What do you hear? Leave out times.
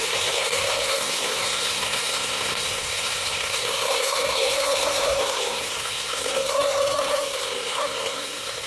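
Chopped onions, curry leaves and ginger-garlic paste sizzling steadily in oil in a non-stick wok, stirred and scraped with a wooden spatula. They are being sautéed until the raw smell of the ginger-garlic paste goes.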